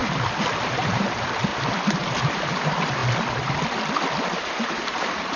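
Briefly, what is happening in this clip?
Creek water rushing and splashing through a gap torn in a beaver dam: a steady flow with many small spatters.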